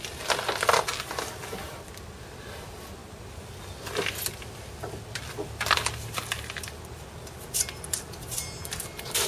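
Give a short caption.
Japanese dozuki pull saw cutting by hand through a length of dimension lumber.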